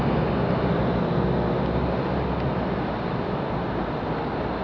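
Steady city traffic at a rain-wet junction: car engines running and tyres on the wet road.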